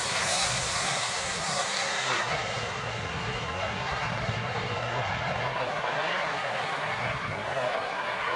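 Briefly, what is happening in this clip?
McDonnell Douglas MD-80-series jetliner landing, with gusty wind on the microphone.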